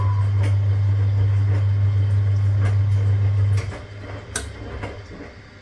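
1962 Constructa K4 washing machine running, its motor giving a steady low hum while the laundry tumbles, with a few light knocks. About four seconds in the hum cuts off and the drum comes to rest, fading with a couple more knocks: the machine pausing between turns of the wash.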